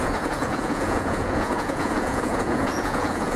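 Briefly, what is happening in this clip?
Loaded freight train of container flatcars and cement hopper wagons rolling steadily past close by. A low drone.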